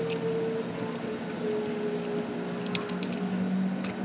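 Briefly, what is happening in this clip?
Manual caulking gun dispensing clear sealant.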